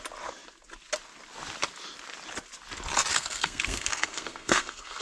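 Hiking boots and trekking-pole tips on rock and loose gravel: irregular sharp taps, clicks and scuffs as the walker steps down a steep rocky gully.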